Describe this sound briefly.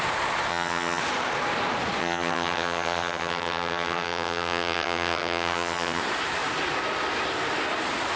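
Jet airliner's engines running loud and steady, a dense roar with a faint whine that glides slowly down in pitch as the aircraft passes.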